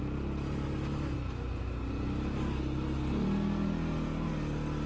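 A CFMoto 450L ATV's engine running under way, with a steady engine note that shifts in pitch and gets slightly louder about three seconds in.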